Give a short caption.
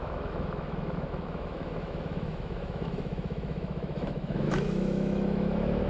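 Yamaha XMAX scooter's single-cylinder engine running while riding, with wind and road noise.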